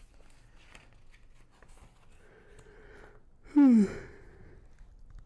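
A man coughs once into his fist about three and a half seconds in, a short, loud cough with a voiced tone that drops in pitch, after a breath in. Faint rustling of magazine pages around it.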